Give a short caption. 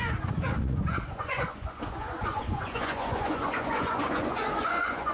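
Large flock of desi chickens and roosters clucking continuously, many birds calling over one another.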